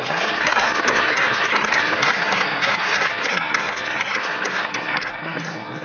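Audience applauding, a steady dense clapping that eases slightly near the end.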